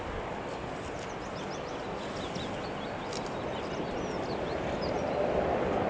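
Small birds chirping and singing in quick short phrases, over a steady low outdoor rumble that grows louder toward the end.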